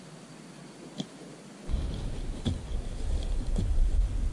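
Digging bar jabbed into soil: sharp strikes about once a second from about two seconds in, over a steady low rumble, with a couple of faint clicks before.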